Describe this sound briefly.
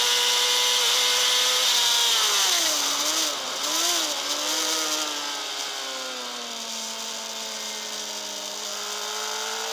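Honda CBR600RR inline-four engine at high revs on track.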